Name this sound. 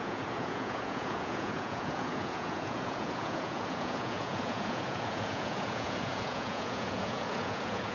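stream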